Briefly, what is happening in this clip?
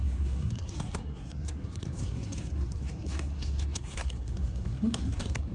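Thin clear protective plastic film being peeled and crinkled off a tractor's painted bonnet, giving a run of irregular small crackles and tearing sounds, over a steady low rumble.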